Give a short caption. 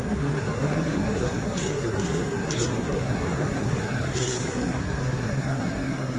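Radio-controlled model airplane's electric motor and propeller heard from on board in flight: a steady low drone with a faint high whine over a rush of wind, with a few light clicks.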